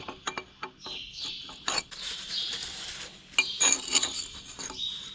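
Steel pivot pin scraping and rubbing in its bore as it is twisted and pushed by hand into a plough headstock joint, with small metallic clicks and knocks, a few sharper ones about one and a half and three and a half seconds in.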